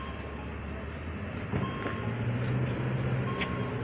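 City bus pulling away from a stop, its diesel engine note strengthening from a little under two seconds in. A short high beep repeats about every second and a half.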